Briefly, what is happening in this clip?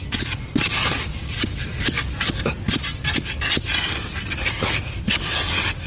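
Digging in dry, sandy soil.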